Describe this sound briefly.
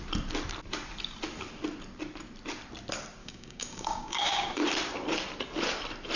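Two people biting into and chewing green grapes close to the microphones: repeated sharp crunches and pops over continuous wet chewing.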